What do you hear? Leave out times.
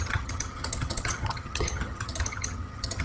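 Computer keyboard keys pressed in short, irregular runs of clicks as modeling shortcuts are used.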